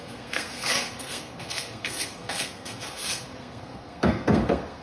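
Sandpaper rubbing the end of a PVC pipe in quick repeated strokes, scouring it clean before gluing. About four seconds in, two loud knocks as the plastic pipe is set down on a wooden counter.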